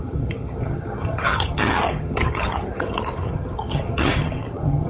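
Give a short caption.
Close-miked chewing of crispy fried kurkure momos, faint, with several sharp crunches of the fried coating spread through.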